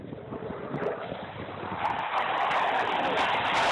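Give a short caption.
Jet engine of a US Air Force Thunderbirds F-16 fighter flying a low pass and pulling up into a climb.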